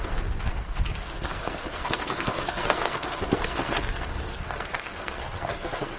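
Footsteps of people walking, uneven steps over a low rumble, with a few faint high chirps.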